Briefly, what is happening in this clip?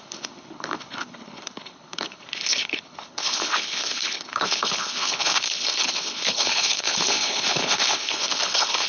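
Plastic shrink wrap being slit with a small cutter and torn off a boxed album set.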